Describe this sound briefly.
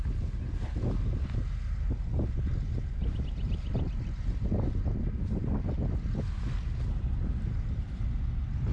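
Tractor engine running, heard from inside the cab, with a steady low hum.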